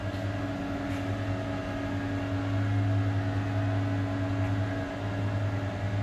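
Steady deep electrical hum with a whir of cooling fans from switch-room electrical gear: variable-speed drive cabinets and switchboards running.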